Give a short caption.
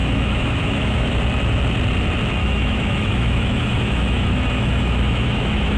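Diesel engines of Claas Lexion 660 combine harvesters running steadily as the machines drive past.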